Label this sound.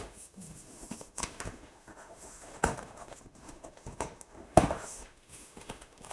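cardboard box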